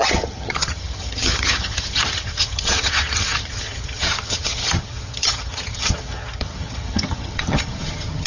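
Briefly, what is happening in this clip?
Velcro straps on cycling shoes being ripped open and pressed shut in a run of short rasps and clicks.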